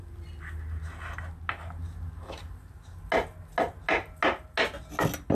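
Chef's knife chopping hard-boiled eggs on a wooden board: a quiet stretch, then from about halfway through a run of sharp knocks of the blade on the board, about three a second.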